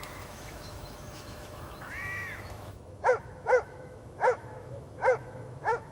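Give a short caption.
A dog barking over and over.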